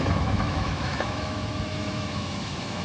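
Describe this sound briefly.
Fiat Kobelco EX355 crawler excavator working gravel: its diesel engine runs under load with a steady, slightly wavering whine from the machine, while the bucket scrapes and the gravel clatters.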